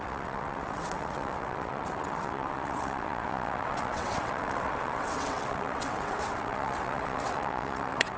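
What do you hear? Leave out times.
Steady outdoor roar of distant traffic.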